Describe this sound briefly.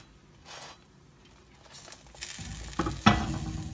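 Sizzling on a hot iron tawa as a bun is pressed down onto it.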